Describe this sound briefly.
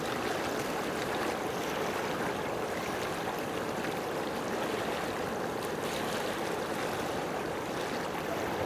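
Steady rushing water, an even wash of sound that does not let up.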